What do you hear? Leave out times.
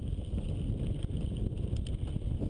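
Mountain bike riding along a dirt trail: a loud, uneven low rumble of wind buffeting the GoPro's microphone and tyres rolling over the ground, with the odd sharp click or rattle from the bike.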